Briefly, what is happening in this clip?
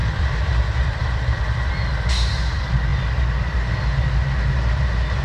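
Train rolling past: a steady low rumble of wheels on rails.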